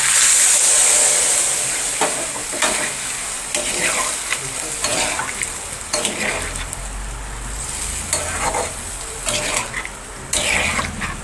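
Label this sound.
stirring pan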